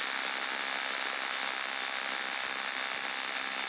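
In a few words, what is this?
rotary hammer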